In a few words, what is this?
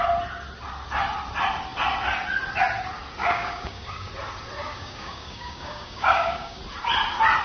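dog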